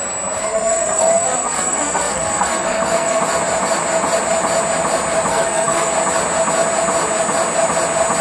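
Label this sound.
shock dyno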